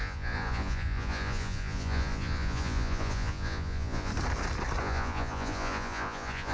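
Mountain bike descending a rough trail at speed: wind buffeting the microphone over a steady rush of tyres on dirt and rock, with frequent rattles and knocks from the bike.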